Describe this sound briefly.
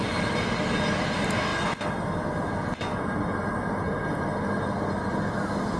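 Train running on the rails.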